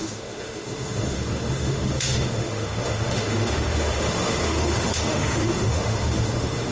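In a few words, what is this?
spoon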